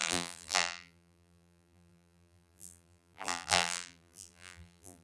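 Kinetic sand crunching and crumbling as it is handled: a few short, grainy crunches, two loud ones in the first second and another burst about three and a half seconds in, with small crackles after.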